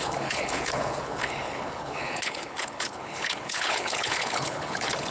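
Thick hydraulic cement being stirred by hand in a plastic bucket with a mixing stick: wet scraping with irregular sharp knocks and clicks as the stick works the mix.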